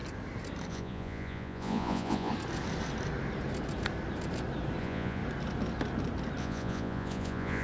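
Steady urban street noise with a hum of traffic, scattered with short sharp clicks, the loudest one about four seconds in.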